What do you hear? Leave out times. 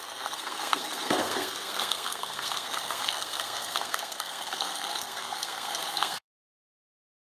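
Chicken pieces coated in maida and cornflour deep-frying in hot oil in an iron kadai: a steady sizzling hiss with scattered small pops.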